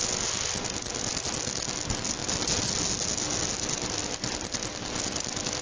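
Steady hiss, strongest in the high treble, with a faint steady hum underneath: the bare noise floor of an old video recording, with no other sound on it.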